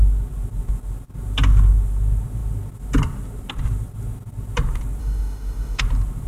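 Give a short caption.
Low rumble of a new Ford pickup idling, heard from inside the cab, with about ten irregular clicks and knocks as the gear shifter is moved between positions.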